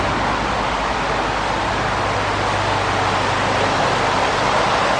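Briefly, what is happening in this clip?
Steady rush of water flowing and splashing into indoor koi tanks, an even hiss that does not change.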